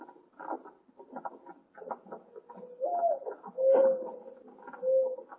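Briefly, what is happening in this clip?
A dove cooing.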